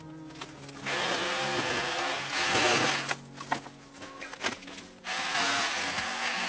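VOLTAGA ET1612 20 V battery pole chainsaw running in two bursts of about two seconds each, starting about a second in and again after about five seconds, its chain cutting thin regrowth bamboo stems at ground level.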